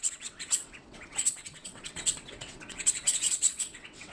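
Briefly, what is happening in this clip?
Rubber squeaky toy squeaking in quick, high-pitched bursts as a puppy bites and tugs at it.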